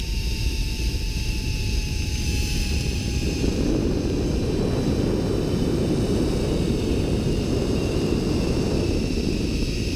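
Steady rush of wind buffeting an action camera's microphone during a fast prone zipline ride, heavier through the middle stretch. Over it, a thin steady high whine that fits the zipline trolley's pulleys running along the steel cable.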